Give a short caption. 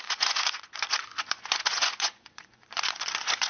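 Plastic twisty puzzle, a fused Rubik's-type cube built from two DIY 3x3 cubes, being turned fast by hand: rapid runs of clicking and clacking as the layers turn, in bursts with short pauses between.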